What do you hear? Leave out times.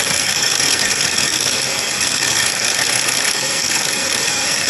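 Seagate Medalist 8630 (ST38630A) hard drive running with its cover off: the head actuator arm seeks back and forth very rapidly, a fast continuous chatter of clicks over the steady whine of the spinning platters. The seeking is driven by several large files being written to many different parts of the disk at once.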